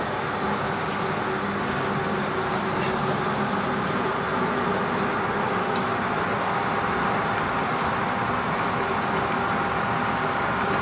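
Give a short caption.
Batter-coated potato vadas deep-frying in a kadai of hot oil: a steady sizzle over a constant kitchen hum with a few steady tones.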